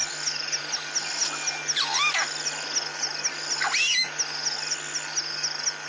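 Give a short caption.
Wild birds chirping and calling, many short calls from several birds, over a steady high-pitched insect buzz and a constant low electrical hum.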